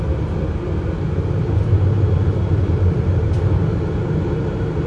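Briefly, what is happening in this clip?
GT6M low-floor tram running, heard muffled.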